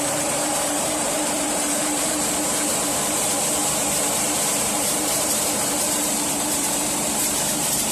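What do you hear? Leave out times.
Poultry feed pellet mill running steadily as feed meal is fed into its hopper: an even, continuous machine noise with a constant hum.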